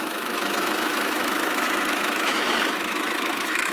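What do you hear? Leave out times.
Miniature toy tractor running steadily with an engine-like sound as it drives.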